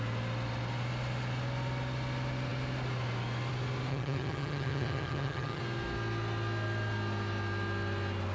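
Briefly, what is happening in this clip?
Farm tractor engine running hard under load while pulling a weight sled in a tractor pull.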